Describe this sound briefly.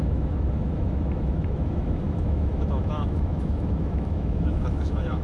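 Steady low drone of a van's engine and tyres, heard inside the cab while driving.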